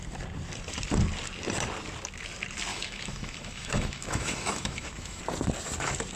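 Hail falling outside, heard through a closed window as a soft steady hiss, with a few scattered sharp taps.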